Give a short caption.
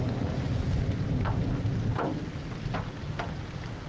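Thunder rumbling low and continuously from a thundercloud, swelling and easing, with scattered raindrops ticking sharply close to the microphone.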